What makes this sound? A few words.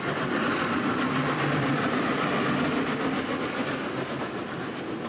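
steam train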